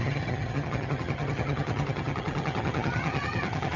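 Yamaha Vixion's single-cylinder four-stroke engine idling with an even pulsing beat, about nine or ten firings a second. It settles from a slightly faster, smoother note in the first half-second. With its new cam chain tensioner roller and replacement valves it holds a steady idle.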